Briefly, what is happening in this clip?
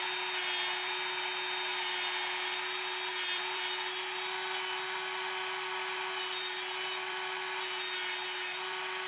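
Proxxon rotary tool spinning a thin abrasive cutoff wheel as it grinds a slot through a hardened steel die: a steady motor whine over the hiss of the wheel cutting steel.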